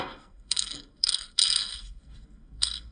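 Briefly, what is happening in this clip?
Small plastic LEGO parts clicking and clattering.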